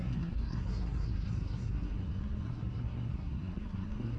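Boat's outboard motor idling steadily, with a bird chirping a quick run of short, high notes from about half a second to two seconds in.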